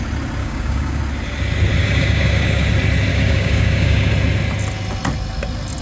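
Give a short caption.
Flatbed tow truck engine running steadily at idle while an SUV is winched onto the tilted bed.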